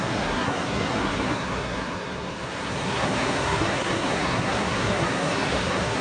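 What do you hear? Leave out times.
Waterfall cascading over rock tiers.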